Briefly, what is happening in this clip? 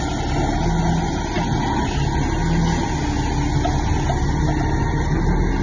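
Truck engine running steadily under load to drive the hydraulics of a truck-mounted tree spade as its blades work around a tree.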